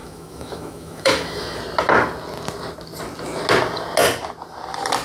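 Oil filter cutter being turned around a steel spin-on oil filter can, its cutting wheel scoring the metal: a handful of separate sharp metallic clicks and knocks, about five in all, over a faint steady hum.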